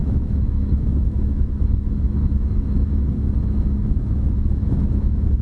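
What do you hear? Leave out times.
Honda CTX1300 motorcycle cruising at steady highway speed: a constant low drone of its V4 engine mixed with road and wind noise, with no change in pace.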